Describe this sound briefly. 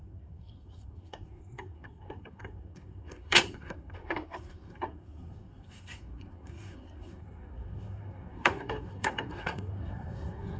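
Plastic clicks and snaps of a MIK quick-release carrier mount as its adapter plate is latched onto and released from the base plate.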